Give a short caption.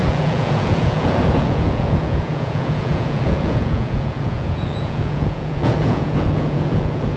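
Toyota Land Cruiser driving through a road tunnel, heard from a camera mounted on the outside of the vehicle: a steady rush of engine, tyre and wind noise with a low hum.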